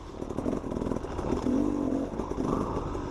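Dirt bike engine revving up and down while riding a rough, rutted forest trail, its pitch rising and falling with the throttle.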